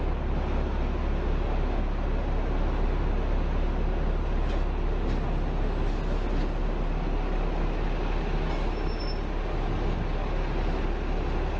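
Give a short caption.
Steady rumble of a Hong Kong double-decker tram running along its street rails, heard from aboard, with double-decker buses and other street traffic running alongside.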